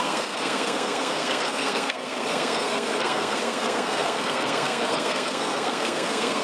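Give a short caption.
Fire hose stream spraying water onto a burning building: a loud, steady rushing hiss.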